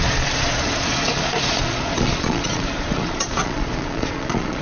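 Onion-and-tomato masala sizzling in hot oil in a pan while a metal spoon stirs and scrapes it, with scattered clicks of the spoon against the pan.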